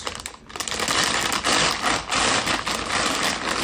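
Clear plastic zip-seal vacuum storage bag crinkling and rustling as it is pulled open and the compressed fabric inside is handled. Near quiet with a few small clicks at first, then dense crinkling from about a second in, loudest a little past the middle.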